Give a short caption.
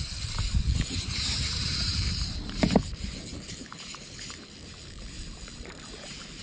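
Daiwa Fuego 3000 LT spinning reel being cranked steadily, winding line in on a surface-lure retrieve, over a low rumble of wind and water.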